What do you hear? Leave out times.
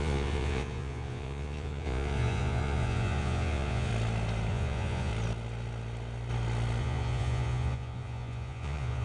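Farm tractor's diesel engine running steadily under load while pulling a disc harrow through the soil, with a few abrupt changes in level.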